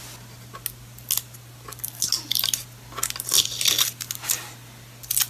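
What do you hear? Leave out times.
Adhesive stickers being peeled off the back of a clock figurine: several short tearing rips, with small clicks and taps of handling in between.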